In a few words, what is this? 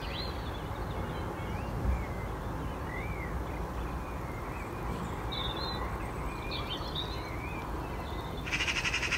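magpie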